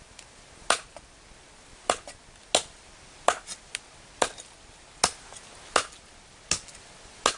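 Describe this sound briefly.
Cleaver chopping a raw chicken into pieces on a round wooden chopping block.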